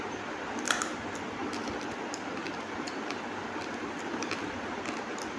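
Close-up eating sounds: a man chewing and picking food by hand off a plastic plate, heard as scattered small clicks and mouth noises over a steady hiss, with a sharper click about a second in.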